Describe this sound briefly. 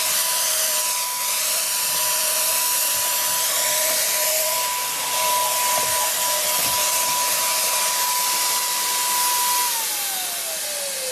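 Wagner Flexio 2000 handheld paint sprayer running while it sprays a deck, a steady hissing whine with a lower tone that comes and goes.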